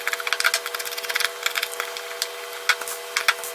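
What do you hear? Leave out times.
Small screwdriver backing out tiny machine screws from a plastic retract housing: a run of light irregular clicks and scrapes from the driver tip, screws and housing, over a faint steady hum.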